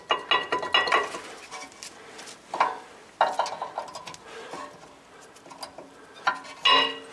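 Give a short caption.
Rear brake pads being fitted into the caliper bracket's hardware clips on a Toyota Corolla rear disc brake: irregular metallic clicks and clinks as the pads' steel backing plates knock against the bracket and clips.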